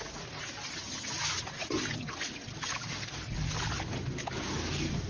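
Wet sand-cement chunk crumbling in hands, with grit and lumps pattering and splashing into a tub of water, then sloshing as the hands work the crumbled chunk in the water.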